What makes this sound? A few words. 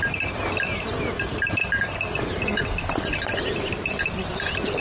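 bell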